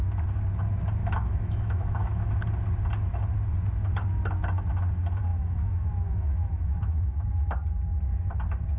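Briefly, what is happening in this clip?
Car driving through an autocross cone course, heard from a camera mounted outside the body beside the front wheel: a steady, heavy rumble of wind and road noise, with a faint engine note that rises and falls and occasional sharp ticks.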